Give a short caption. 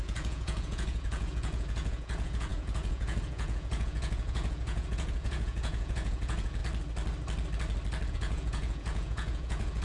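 Harley-Davidson Twin Cam 88 V-twin engine running steadily on its newly fitted S&S Super E carburetor.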